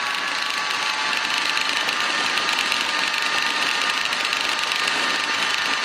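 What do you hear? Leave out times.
Sound decoder in an H0 model diesel locomotive playing its engine sound through the model's small speaker.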